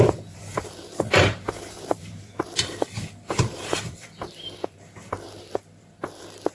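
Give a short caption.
A knife and a metal slotted spatula cutting and prising a slice out of a baked pie: the crisp pastry crust crackling and crunching, with scattered clicks and taps of the utensils against the metal pie tin.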